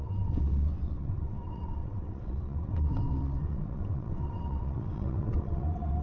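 Road noise heard from inside a moving car's cabin: a steady low rumble of engine and tyres.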